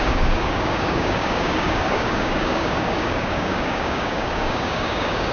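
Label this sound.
sea waves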